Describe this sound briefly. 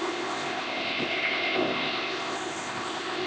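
Steady rushing background noise with a faint steady hum.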